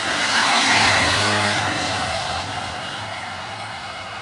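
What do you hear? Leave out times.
Yamaha FS1 moped's 49cc two-stroke single-cylinder engine running as it rides past.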